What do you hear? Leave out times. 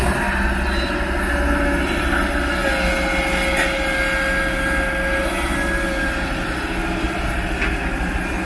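Kobelco SK200 hydraulic excavator's diesel engine running steadily under load as it digs soil and swings to load a dump truck.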